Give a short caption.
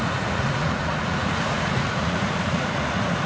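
A CLAAS Lexion 750 TT combine harvesting corn and a CLAAS Xerion tractor pulling a grain cart, their engines and the combine's threshing machinery making a loud, steady drone.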